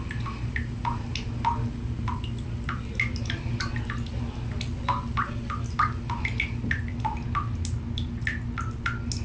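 Bathtub faucet dripping into the bathwater: frequent, irregular little plinks that each rise slightly in pitch, over a low steady hum.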